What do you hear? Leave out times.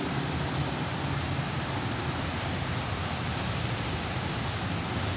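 Water spilling steadily through the gaps between concrete blocks and over a low concrete weir, a constant rushing splash.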